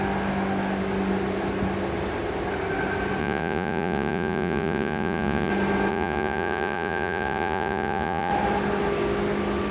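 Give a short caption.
Seibu 2000-series electric train, set 2085F, heard from on board while running: a steady rolling noise with a traction-motor whine that holds several pitches, shifting slightly now and then.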